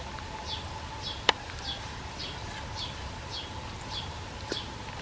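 A bird repeating a short, high, falling chirp very evenly, nearly twice a second, over a faint steady hum, with one sharp click about a second in.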